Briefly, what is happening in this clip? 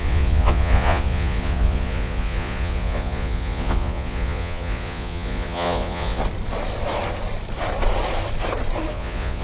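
Mountain bike descending a dirt singletrack: tyres rolling over dirt and dry leaves, with frequent knocks and rattles of the bike over bumps, over a steady low rumble of wind on the microphone.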